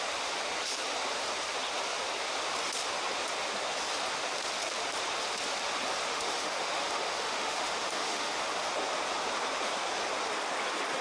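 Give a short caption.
Steady rushing noise, like running water, with a few scattered sharp snaps and crackles of twigs and brush as someone walks through dense undergrowth.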